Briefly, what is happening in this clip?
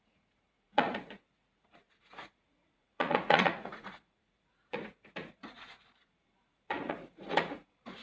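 Eggs being picked out of a pulp egg tray and set one by one into the plastic egg holders of a fridge door.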